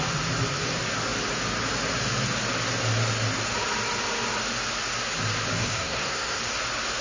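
GP400 glass screen printer running: a steady hiss with a low motor hum that swells briefly three times as the print head moves.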